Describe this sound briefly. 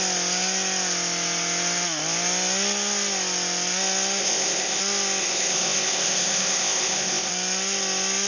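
Stihl two-stroke chainsaw fitted with a carving bar, carving into wood.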